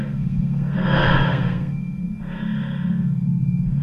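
A person breathing heavily and slowly, four drawn breaths about a second and a half apart, over a low steady hum.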